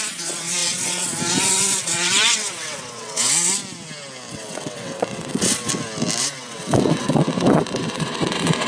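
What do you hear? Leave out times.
OBR 30.5cc full-mod two-stroke engines of 1/5-scale gas RC buggies revving hard as they run over dirt, the pitch rising and falling over and over.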